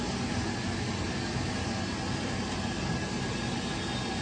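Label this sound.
street noise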